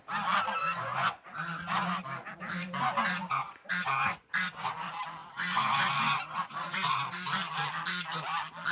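A flock of domestic Linda geese honking in rapid, overlapping calls, displeased at having been chased off.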